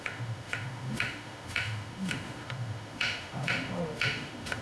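Kitchen knife slicing through a firm ingredient onto a wooden cutting board: about ten sharp chops, roughly two a second, the loudest in the second half.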